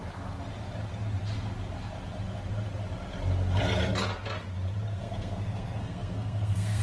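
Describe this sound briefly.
1971 Chevy Chevelle SS V8 idling through a true dual exhaust with 2 1/4-inch pipes, a custom H-pipe and Flowmaster Super 10 mufflers: a steady, deep exhaust note.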